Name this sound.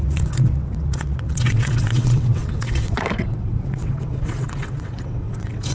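plastic wrap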